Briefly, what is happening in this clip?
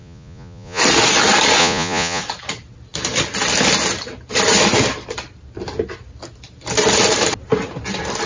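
Tissue paper crinkling and rustling inside a cardboard shoe box in irregular bursts as a pair of clogs is packed away.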